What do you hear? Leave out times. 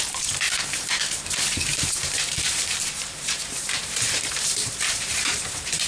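Claws of a Samoyed and her puppies clicking irregularly on a hard floor as the puppies scramble around their mother.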